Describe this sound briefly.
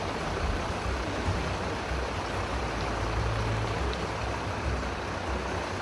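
Safari truck fording a shallow river: water rushing and splashing against the vehicle over a low, steady engine rumble.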